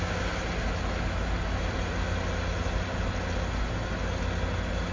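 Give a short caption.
Steady low rumble of engine and road noise heard from inside a moving vehicle, with a large bus running close alongside.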